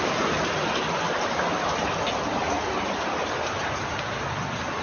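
Heavy rain pouring steadily, a dense even hiss, with a few separate drops ticking in the last couple of seconds.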